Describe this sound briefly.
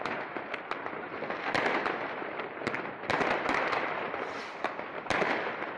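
New Year's Eve fireworks and firecrackers going off all around without a break: a dense, overlapping barrage of bangs and crackling.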